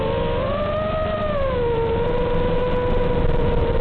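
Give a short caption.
Brushless motors and 5-inch propellers of a 210 mm FPV racing quadcopter (2204 2300 KV motors) whining, the pitch rising and falling with throttle.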